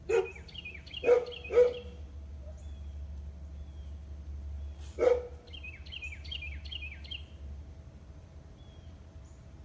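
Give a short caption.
A dog barking, about nine sharp barks spread out singly and in pairs. Between the barks a bird sings runs of quick, high, falling chirps.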